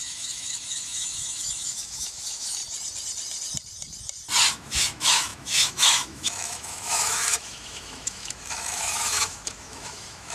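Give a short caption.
The rusty steel blade of a drawknife is rubbed by hand with folded sandpaper in steady strokes to take off the rust.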